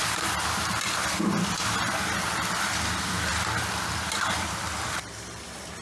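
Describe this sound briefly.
Chicken pieces and onion-tomato masala frying in a pressure cooker with a steady sizzle.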